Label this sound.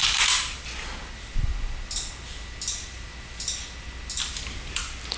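computer keyboard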